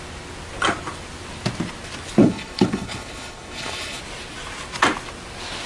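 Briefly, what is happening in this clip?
Gunsmithing tools and rifle parts being picked up and set down on a carpeted workbench: a bench block, hammer and punch moved into place under the rifle's barrel. About six soft knocks and clicks.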